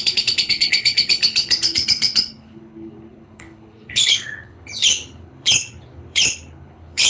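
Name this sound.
lovebird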